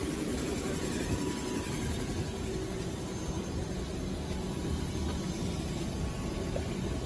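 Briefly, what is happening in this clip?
Tour helicopter's engine and rotor running, a loud steady drone heard from inside the cabin.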